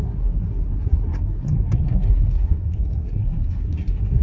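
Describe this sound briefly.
Road noise inside a moving car's cabin.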